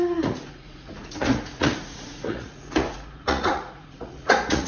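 Irregular knocks and clacks from the metal frame and folded deck of a folding treadmill being handled. The deck is stuck upright and won't come down.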